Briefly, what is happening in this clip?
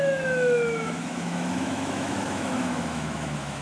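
Fire engine siren wailing in long sweeps, each rising quickly and falling slowly.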